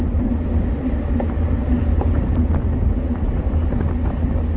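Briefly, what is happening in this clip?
Steady wind and road rumble of a road bicycle racing at speed, with a few short, sharp clicks.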